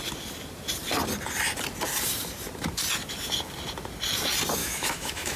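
Pages of a photo book being turned by hand: soft paper rustles and slides, several times.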